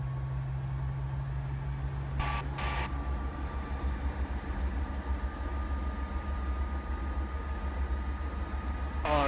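A 1957 Bell 47 G-2 helicopter's piston engine and main rotor running steadily at operating RPM on the ground, a low pulsing drone with a steady whine over it. Two brief hisses come about two and a half seconds in.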